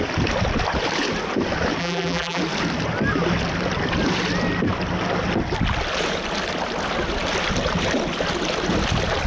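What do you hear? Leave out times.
Choppy sea water splashing and slapping against a kayak's hull as it is paddled, with paddle strokes dipping into the water. Wind buffets the microphone with low rumbles.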